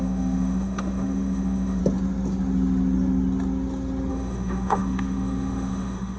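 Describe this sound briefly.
Cat 308 mini excavator's diesel engine running steadily under hydraulic load while digging, with several sharp knocks from the bucket working in the sand and rock.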